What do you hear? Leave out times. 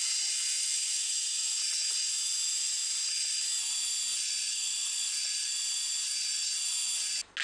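Benchtop milling machine's spindle motor running with a steady hum. After a brief drop, it runs with a louder, steady high-pitched whine as a small hole is drilled into an aluminium block.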